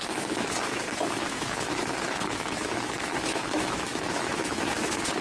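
Light rain falling on an umbrella held overhead, scattered drops tapping irregularly.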